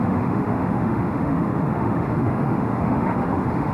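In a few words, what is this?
ambience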